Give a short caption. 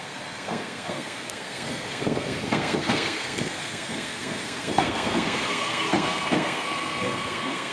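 Nishitetsu 3000-series electric train pulling out of the platform, its wheels clacking over the rail joints.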